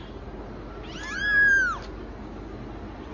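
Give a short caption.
Kitten meowing.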